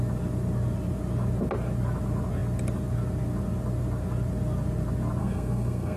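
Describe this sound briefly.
Steady low electrical hum and room noise.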